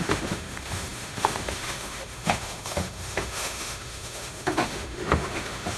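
Rustling and crinkling of plastic and paper wrapping, with irregular clicks and knocks of hard plastic toy parts being pulled from a cardboard box; a sharp knock near the end.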